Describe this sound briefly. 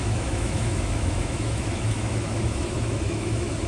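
Steady road and engine rumble from inside a moving vehicle, heavy in the low end, with a few faint sharp clicks scattered through it.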